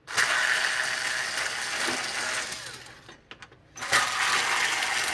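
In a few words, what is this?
screwdriver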